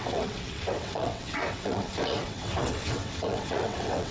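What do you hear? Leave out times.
Wooden spatula scraping and tapping against a wok as okra is stir-fried.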